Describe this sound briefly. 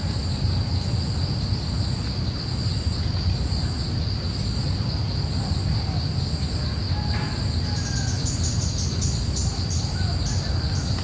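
Forest insects calling.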